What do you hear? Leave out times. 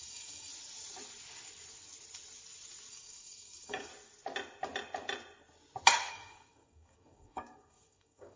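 Bread slices sizzling in melted fat in a steel frying pan, with a spoon scraping and tapping the pan as the slices are turned.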